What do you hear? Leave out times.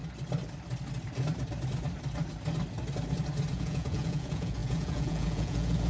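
T-6 Texan's Pratt & Whitney R-1340 nine-cylinder radial engine starting up.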